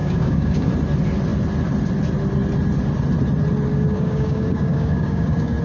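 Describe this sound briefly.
Inside a Volgabus 5270G2 city bus under way: its compressed-natural-gas Yuchai engine and drivetrain run with a low rumble and a whine that climbs slowly in pitch as the bus gathers speed.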